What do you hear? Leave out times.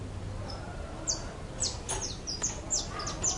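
Saffron finch (canário-da-terra) singing.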